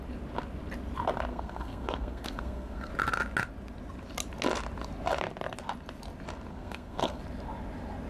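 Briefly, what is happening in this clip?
Crunchy food being bitten and chewed close to a clip-on microphone.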